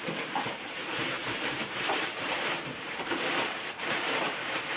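Plastic wrapping crinkling and rustling as it is pulled and handled, with many small irregular crackles.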